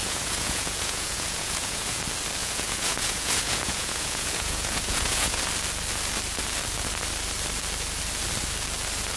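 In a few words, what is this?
film soundtrack noise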